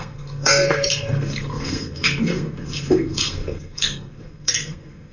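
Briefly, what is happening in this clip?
Close-up eating sounds: wet chewing and lip smacks, with fingers squishing rice and curry on a plate, in irregular sharp smacks.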